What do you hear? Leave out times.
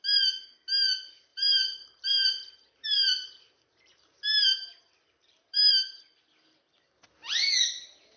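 Pet parakeet calling.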